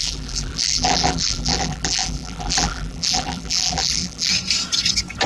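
Small bristle brush scrubbing the paint-caked metal body of a Devilbiss FLG 5 spray gun: a run of short, irregular scrubbing strokes as the gun is cleaned out.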